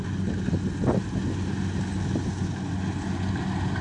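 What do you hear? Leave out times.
Kubota DC-105X rice combine harvester running steadily, its diesel engine a constant low hum, while it cuts and threshes rice.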